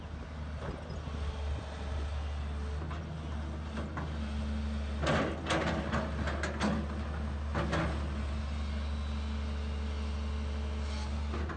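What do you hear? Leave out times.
Daewoo Solar 220LC excavator's diesel engine running steadily while the machine swings and works its boom and bucket, the engine note shifting as the hydraulics are loaded.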